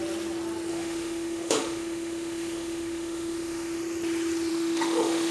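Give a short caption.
A steady hum on one constant pitch runs throughout over a faint hiss.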